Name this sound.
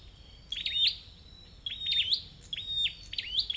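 flowerpecker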